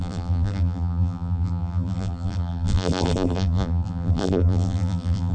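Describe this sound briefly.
Broken bricks and rubble being picked up and tossed into a metal wheelbarrow: small clinks and crunches, with four louder clattering impacts spread through, over a steady low rumble.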